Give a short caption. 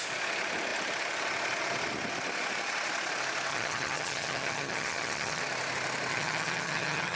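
Refuse truck's Cummins ISC 8.3-litre inline-six turbo diesel running steadily.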